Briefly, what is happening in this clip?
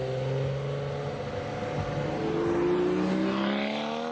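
Sports car engines revving hard as cars accelerate past one after another, the pitch climbing in repeated sweeps with a drop at each upshift.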